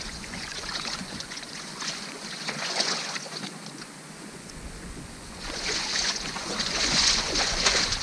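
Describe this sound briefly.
Shallow water sloshing and splashing in irregular surges.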